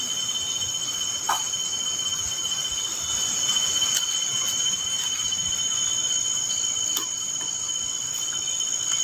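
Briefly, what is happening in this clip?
Steady chorus of night insects, likely crickets, holding two even high-pitched tones, with a few faint knocks scattered through it.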